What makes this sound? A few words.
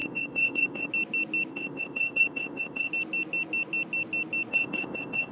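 CO meter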